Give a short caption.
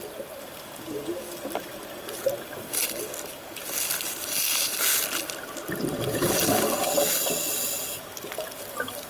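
A diver breathing through a scuba regulator underwater.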